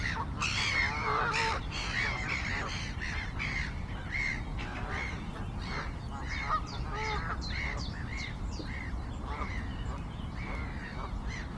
Soundscapes > Nature
An ambience recording at Middleton Lakes, Staffordshire. Day time. Recorded with a Zoom F3 and 2 Em272Z1 Omni directional mics.
birds, field, nature, recording